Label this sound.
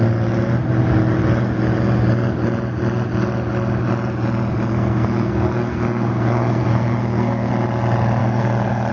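tractor engine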